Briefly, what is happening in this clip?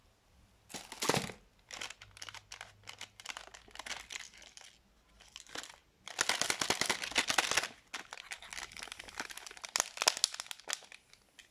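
Plastic candy wrappers crinkling as packaged sweets are handled, in irregular crackly bursts with quieter gaps between them.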